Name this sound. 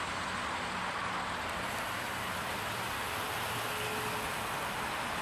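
pickup truck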